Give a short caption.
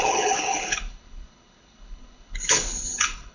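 Authenzo butane torch being fired: a couple of clicks.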